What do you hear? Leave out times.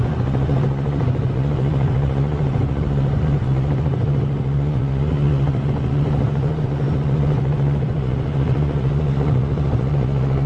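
Light helicopter in flight, heard from inside the cabin: a loud, steady drone of engine and rotor with a strong deep hum that never changes.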